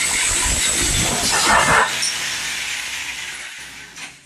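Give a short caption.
Steel chisel breaking old ceramic wall tiles off the plaster: repeated strikes and scraping, with tile shards clattering down.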